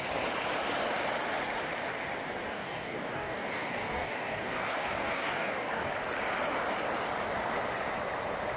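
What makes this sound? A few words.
waves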